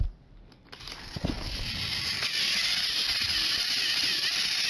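Battery-powered toy train engines' motors and gearboxes whirring and grinding as the two engines push against each other on plastic track. A short thump at the start, then the motor noise comes in about a second later and builds to a steady level.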